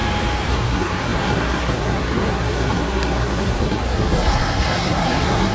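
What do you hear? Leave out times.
Steady low rumble of outdoor street noise, with a faint steady hum running through it.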